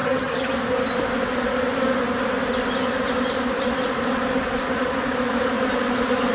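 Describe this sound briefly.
A faint, steady buzzing hum that does not change, with a few faint high ticks here and there.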